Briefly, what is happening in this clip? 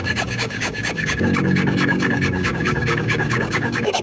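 A rasp worked in rapid back-and-forth strokes on an ebony axe handle, shaping the wood by hand.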